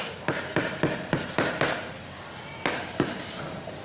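Chalk writing on a blackboard: about eight faint, sharp taps and strokes, with a short pause about two seconds in.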